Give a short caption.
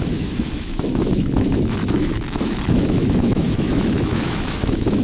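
Fireworks display in a dense barrage: a loud, unbroken mass of bangs and crackling bursts that eases only briefly a few times.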